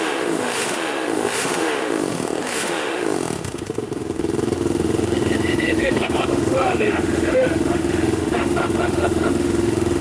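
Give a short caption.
Honda TRX450R's single-cylinder four-stroke engine, through a DASA Racing shorty exhaust, idling loud and steady.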